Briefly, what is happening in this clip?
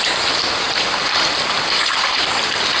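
Wild boars wading through a shallow forest stream.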